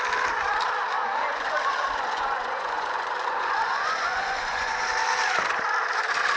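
Hacked XU1 drill motor and its gearbox running steadily on a PIC-controlled robot, a continuous mechanical whirr whose pitch wavers slightly.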